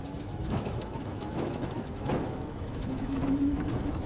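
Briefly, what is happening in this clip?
Electric cargo tricycle rattling and clicking as it rides along a street.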